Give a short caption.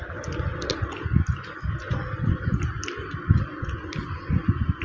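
A cat chewing chicken pieces close to the microphone: a run of irregular wet clicks and crunches.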